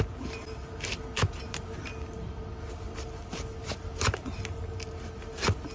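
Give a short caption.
A large flat hoof knife slicing through a donkey's overgrown hoof horn, a series of sharp, crisp cuts at uneven intervals, about six loud ones with fainter scrapes between.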